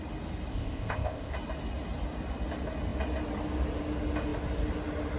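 ÖBB Railjet passenger train passing at speed: a dense rumble with irregular wheel clicks over the rail joints. A steady electric hum builds through the second half as the train's electric locomotive approaches.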